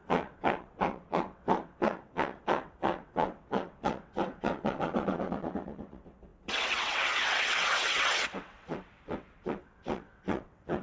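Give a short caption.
Steam locomotive working a passenger train.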